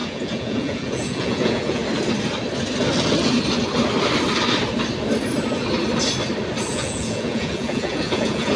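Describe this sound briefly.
Indian Railways LHB passenger coaches rolling past close by, their wheels clattering over the rail joints, with thin high wheel squeals now and then.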